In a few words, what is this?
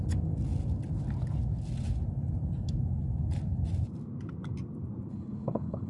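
eating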